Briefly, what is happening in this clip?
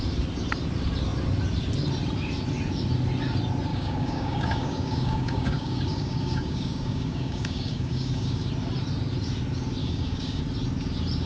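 Outdoor ambience with birds calling.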